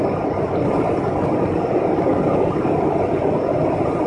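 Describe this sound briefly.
Steady road and engine noise heard from inside a vehicle's cab while it cruises along a motorway, an even rumble with a faint steady whine above it.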